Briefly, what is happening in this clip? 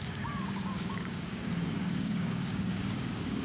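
Puppies lapping milk from a tray, with faint wet ticks and a few short, high squeaky calls.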